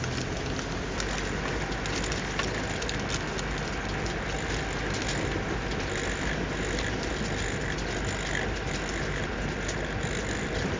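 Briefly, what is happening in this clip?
Land Rover 4x4 engine running steadily as it drives slowly along a rutted grass track, with frequent short knocks and rattles from the vehicle bouncing over the ruts.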